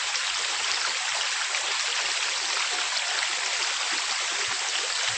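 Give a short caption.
Water flowing over rainforest creek cascades in a steady rush.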